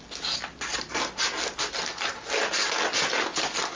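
Small mail package being torn open by hand: a quick run of uneven rasping rips.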